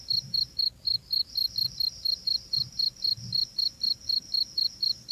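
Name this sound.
cricket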